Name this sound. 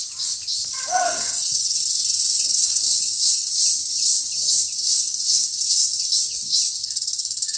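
insects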